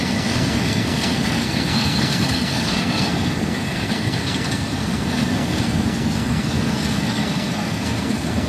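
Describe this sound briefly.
Container freight train rolling past: a steady rumble of steel wheels on rail, with occasional clacks as the wagons pass over the rail joints.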